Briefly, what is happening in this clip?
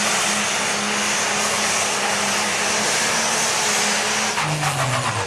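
Turbocharged diesel engine of a 10,000 lb Pro Stock pulling tractor running flat out under load as it drags the weight sled, a steady loud tone with a hiss on top.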